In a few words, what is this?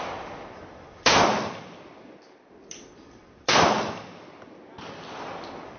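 pistol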